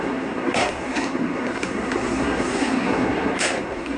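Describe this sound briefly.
Scissors cutting through stiff 300 gsm mount board.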